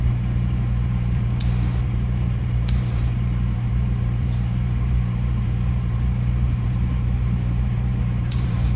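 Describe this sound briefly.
Pistol shrimp snapping its claw.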